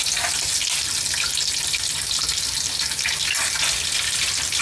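Eggs frying in butter in a copper pan over a wood fire: a steady sizzling hiss full of small pops. Two sharp clicks stand out, about a second in and a louder one about three and a half seconds in.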